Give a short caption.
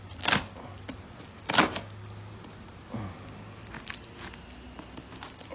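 The brown paper and packing-tape wrapping of a parcel being ripped and crinkled open.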